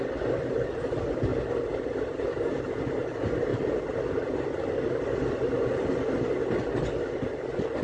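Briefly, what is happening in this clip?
Two passenger trains crossing at speed, heard from an open coach door: the oncoming train's locomotive and coaches rush past close alongside in a steady roar, with the wheels clicking and clattering over rail joints.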